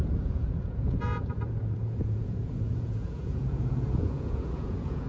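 Strong wind buffeting the microphone as a steady low rumble, with one short beep about a second in.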